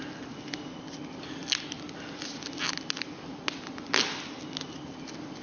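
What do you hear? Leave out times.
Green LaserBlast plastic sandblast film crackling and rustling as it is peeled off a painted ball to strip the mask after colour infill.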